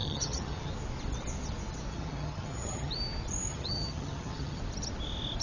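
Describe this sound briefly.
Birds chirping: scattered short, high chirps and hooked call notes in small clusters, over a steady low background rumble.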